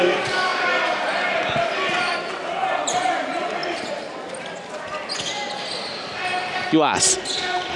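A handball bouncing on the wooden sports-hall floor as players dribble and pass, over the murmur of the arena crowd. A commentator's voice cuts in loudly near the end.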